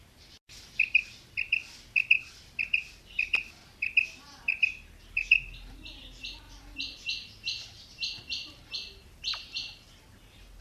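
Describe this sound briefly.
Female quail calling.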